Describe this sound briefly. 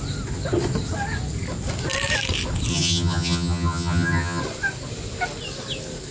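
Chickens clucking in the background, with scattered sharp clicks and scrapes of a kitchen knife against a wooden cutting board as a fish is slit open and gutted.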